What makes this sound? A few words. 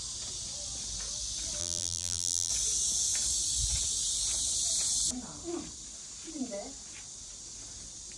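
cicada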